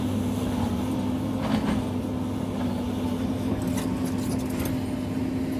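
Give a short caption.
Sany crawler excavator's diesel engine running steadily under working load while the bucket digs into a dirt-and-rock hillside. Scattered sharp knocks and clatter come from the bucket striking rock and soil.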